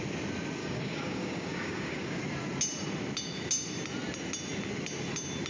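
Gas torch burner running steadily into a coke forge fire. From about two and a half seconds in, a quick run of ringing metal-on-metal strikes, about three a second, like hammer blows on steel, with two louder ones near the start.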